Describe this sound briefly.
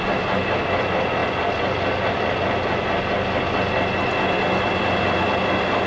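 Engine lathe running steadily while single-point cutting a 20-threads-per-inch thread, its motor and gearing giving a steady hum with a few fixed whining tones.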